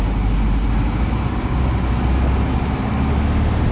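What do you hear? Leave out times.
Motorcycle riding along a road, heard from the bike itself: the engine running steadily under wind and road noise, its low note shifting a few times with changes in speed.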